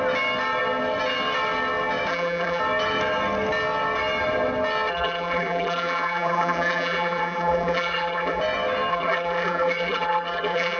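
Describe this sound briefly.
Several church bells swinging in full peal, rung by belt-driven wheel mechanisms, with their strokes overlapping in a continuous, steady clangour of many tones.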